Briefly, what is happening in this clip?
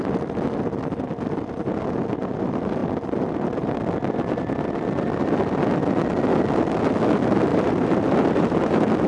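Wind rushing over the microphone of a motorcycle cruising at highway speed, with a steady engine tone underneath.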